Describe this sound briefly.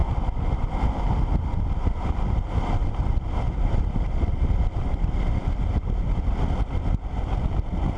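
Motorcycle riding steadily at road speed: the engine runs at an even pace under a heavy rumble of wind on the microphone, with tyre and road noise.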